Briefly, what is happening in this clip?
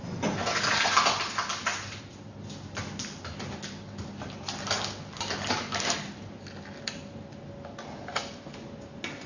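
Baking paper rustling in several short bursts as cakes are handled, with a few sharp plastic clicks from a cake carrier and its lid being set in place.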